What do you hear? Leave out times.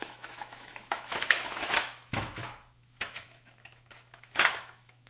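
Clear plastic blister packaging crinkling and rustling.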